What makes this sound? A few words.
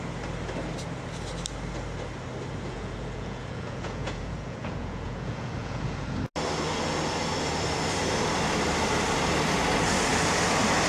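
diesel train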